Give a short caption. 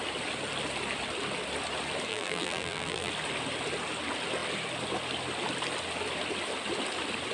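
Steady rush of flowing river water.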